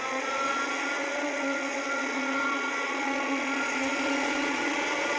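Vacuum cleaner running at full speed: a loud, steady motor whine with several pitched tones over the hiss of rushing air. Its pitch finishes climbing from start-up and levels off within about the first second.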